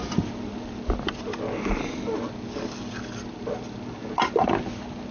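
Trading cards handled with cotton-gloved hands: faint rustling and small scrapes, then a few sharp taps or clicks of card on card or table about four seconds in.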